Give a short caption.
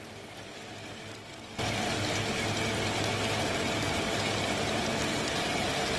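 Steady machine noise from metalworking equipment, with a constant hum.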